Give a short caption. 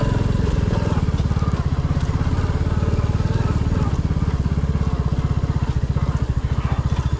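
Royal Enfield Classic 350's single-cylinder engine running at low speed on a rough dirt track.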